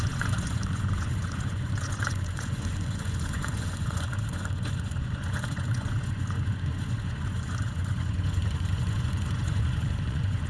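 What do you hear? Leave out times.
A vehicle engine running steadily on the move, a constant loud low rumble with a few brief faint higher sounds over it.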